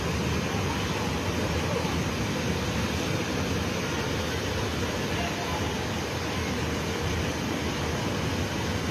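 Swollen, muddy river in flood rushing over a low paved crossing: a loud, steady rush of water with no let-up.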